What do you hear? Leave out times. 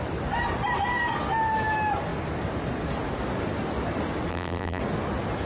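Steady rush of fast-flowing floodwater running down a village street.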